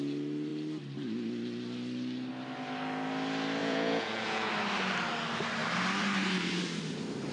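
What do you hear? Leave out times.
Rally car engine running at high revs, its pitch rising and falling repeatedly with throttle and gear changes.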